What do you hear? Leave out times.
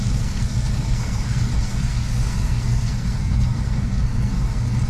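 Breaded catfish frying in hot oil in a cast iron pot: a steady sizzle, with a low steady hum underneath.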